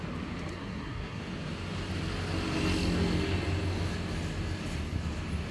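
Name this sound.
traffic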